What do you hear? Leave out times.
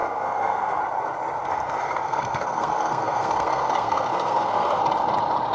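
Heljan Class 33 model locomotive's LokSound DCC sound decoder playing a Coastal sound file of a Class 33's Sulzer diesel engine running under power, heard through a small 27 mm bass-enhanced speaker.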